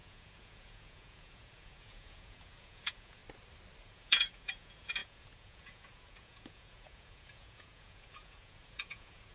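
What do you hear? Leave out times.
Scattered clicks and clinks of a small portable gas stove and its gas canister being handled and set up on a folding camp table.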